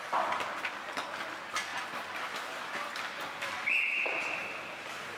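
Ice hockey game sounds: sticks and puck clacking and knocking on the ice and boards, with a referee's whistle blown once for about a second, about three and a half seconds in.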